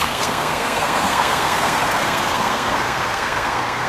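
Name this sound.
traffic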